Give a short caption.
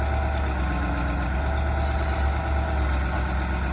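Ford 8000 boom truck's engine idling steadily, with a steady whine that comes and goes in several spells and a heavier low hum at the same times, as the truck's hydraulics work the outrigger and crane.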